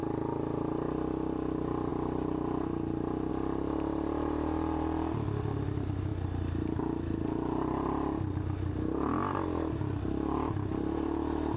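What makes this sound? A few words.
ATV engine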